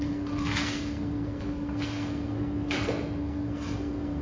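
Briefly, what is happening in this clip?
A person eating noisily by mouth.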